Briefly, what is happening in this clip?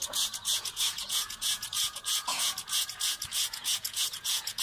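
Hand trigger spray bottle pumped rapidly, misting water over a parrot.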